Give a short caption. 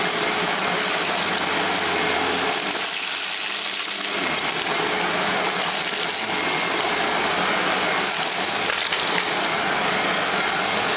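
Hoover WindTunnel self-propelled bagless upright vacuum (model U6630) running steadily on carpet, with a crackle of small debris being sucked up.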